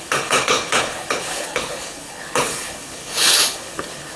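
Pen stylus tapping and scratching on a tablet's writing surface during handwriting: about seven sharp ticks over the first two and a half seconds, then a short scratchy stroke about three and a half seconds in.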